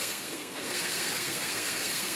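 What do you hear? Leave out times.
Freight cars rolling past close by, their steel wheels clattering over rail joints and switches. The sound is loud and dense.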